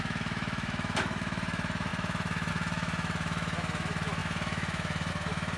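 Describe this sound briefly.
Honda GX200 single-cylinder four-stroke engine on a walk-behind two-wheel tractor running steadily at a constant speed, with an even pulsing beat.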